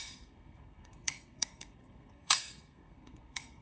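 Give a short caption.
Custom Spyderco Paramilitary 2 folding knife with titanium scales being flicked open and closed again and again: sharp metallic snaps as the blade swings out and locks, and clicks as it is shut. The snaps are irregularly spaced, some in quick pairs.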